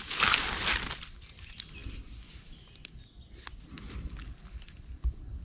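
Dry fallen leaves rustling as gloved hands sweep the leaf litter aside and a knife digs a small red mushroom out of the soil. The loudest rustle comes about half a second in, followed by quieter scraping and a few sharp light clicks.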